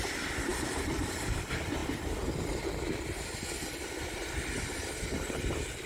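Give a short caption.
Passenger train running past over the level crossing: a steady low rumble of wheels on the rails, with a rapid run of short knocks from the wheels over the track.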